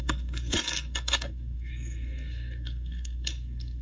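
Small plastic clicks as a brick separator pries a plate off a knock-off Lego baseplate, with one sharp snap about three quarters of a second in. A low steady hum runs underneath.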